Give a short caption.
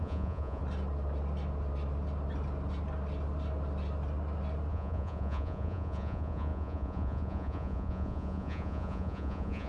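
A Farmall 806 tractor's six-cylinder diesel engine runs steadily under load as it pulls a New Idea side-delivery bar rake through hay. Irregular light metallic clicks and rattles from the rake's reel and teeth come through over the engine hum.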